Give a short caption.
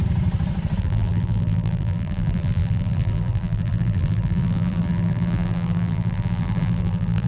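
Small motorcycle engine running steadily at low speed, a continuous low drone.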